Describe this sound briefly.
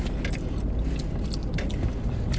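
Close-up chewing and eating of a wet burrito: many short, scattered mouth clicks over a low steady rumble.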